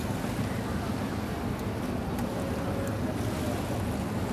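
Steady low outdoor rumble with faint voices in the background.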